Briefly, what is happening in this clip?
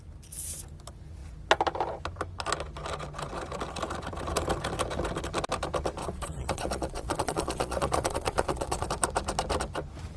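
Fast, even clicking of a ratchet wrench tightening bolts, mixed with the clatter of hand tools and steel parts on the cast-aluminium mortiser stand, broken by two short pauses.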